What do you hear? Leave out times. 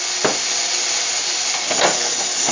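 Ultrasonic parts cleaner running, a steady hiss from the agitated cleaning solution, while a brush scrubs a revolver grip panel in the bath. A few sharp clicks and taps of the brush and parts against the tank.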